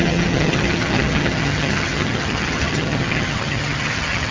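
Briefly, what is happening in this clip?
Steady rain falling, with thunder.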